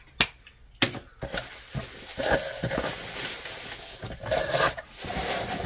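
Crinkle-cut paper shred filler rustling as hands dig through it and pull it out of a cardboard box. A few sharp taps and clicks come first, and the rustling is continuous from about a second in.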